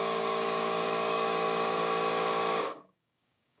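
Milwaukee cordless tyre inflator's compressor running steadily to pump up a bicycle tyre, then cutting off abruptly about three seconds in as it reaches its 22 psi preset and shuts off automatically.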